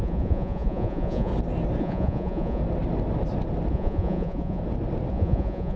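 Steady low rumble of an Airbus A380 in flight heard from inside the cockpit: airflow and engine noise at an even level.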